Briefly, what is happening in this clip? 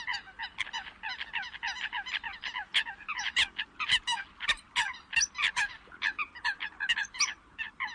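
Eurasian coots calling: a dense run of short, sharp calls repeated in quick succession.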